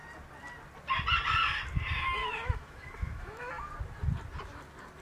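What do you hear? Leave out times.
Backyard chickens.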